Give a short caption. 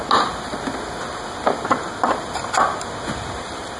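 An open-end wrench clicking and tapping on the adjuster nut atop a motorcycle fork cap as it is turned down a little at a time, bringing its height toward the 14 mm factory setting. Scattered sharp metal clicks.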